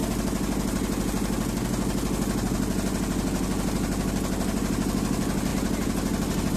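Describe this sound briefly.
Motorboat engine running steadily at a constant speed, with a rapid, even pulse.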